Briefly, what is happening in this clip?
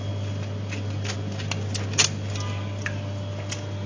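Scattered light clicks and taps of a pastry brush against a glass bowl of egg wash and on dough balls on a baking tray.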